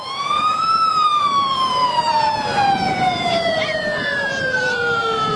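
A siren winds up to a peak about a second in, then slowly winds down in pitch over the next five seconds and cuts off just before the end.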